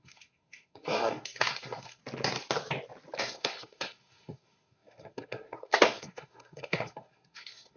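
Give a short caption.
Hockey card packs being torn open and the cards handled.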